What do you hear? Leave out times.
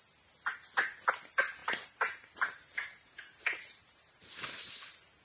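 Insects droning steadily at one high pitch.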